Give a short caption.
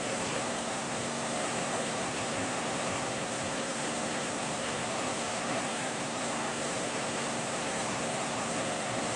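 Loud, steady rush of a swollen mountain river running in whitewater rapids over rocks, close by, high with spring snowmelt.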